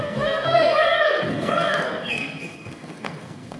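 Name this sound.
children shouting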